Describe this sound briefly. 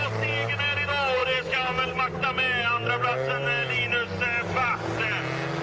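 Rallycross cars' engines running hard, the pitch climbing and dropping as the drivers rev and change gear through the corners.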